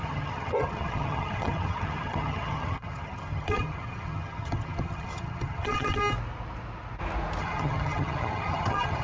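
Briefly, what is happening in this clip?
Car horns of several different cars, among them a Hyundai and a Mazda, honked one after another. Most are quick short taps, some in fast clusters, with a few longer honks.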